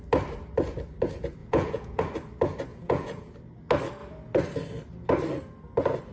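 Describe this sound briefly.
A kitchen knife chopping green onions on a wooden cutting board.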